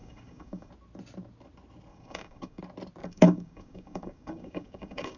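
Parts of a B-50 rail handguard being handled and fitted together by hand: light clicks and scrapes of the pieces and screws, with one sharper click a little past halfway.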